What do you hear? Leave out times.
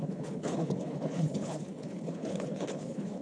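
Steady wind rushing on the microphone, with scattered sharp cracks and snaps.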